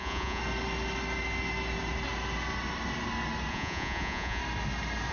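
Aircraft jet turbine running on an airport apron: a steady high whine over a low rumble.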